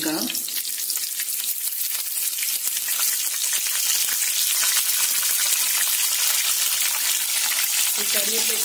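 Hot oil sizzling and crackling steadily in a pan as curry leaves and green chillies fry in it, with pieces of chilli-marinated fish being laid into the oil near the end.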